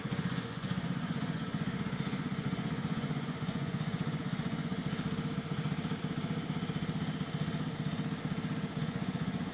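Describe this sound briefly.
Small engine-driven air compressor running steadily at a constant speed, with the hiss of a paint spray gun over it.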